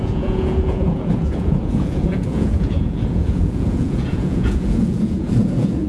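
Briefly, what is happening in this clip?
Osaka Midosuji Line 10 series subway train with IGBT inverter drive, running between stations and heard from on board: a steady loud rumble of wheels on rail with a few faint clicks.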